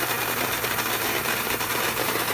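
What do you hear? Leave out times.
Secura SCG-903B electric burr coffee grinder running steadily, grinding whole coffee beans on its finest setting: a steady motor hum under dense grinding noise.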